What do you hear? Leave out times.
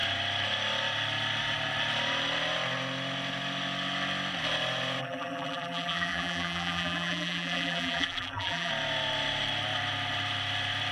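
Motorcycle engine running under way, its pitch rising and falling with the throttle.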